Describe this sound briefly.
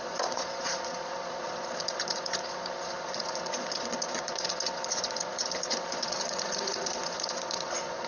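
Green wood being hand-carved into a spoon. A hook knife scrapes quick small cuts inside the bowl.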